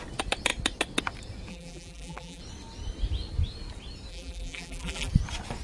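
Small birds chirping in short high notes, with a quick run of about six sharp clicks about half a second in.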